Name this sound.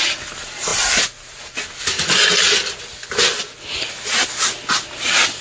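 handling noise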